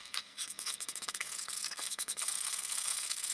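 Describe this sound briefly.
Rust being scrubbed by hand off the steel blade of an antique drawknife, in fast back-and-forth scraping strokes.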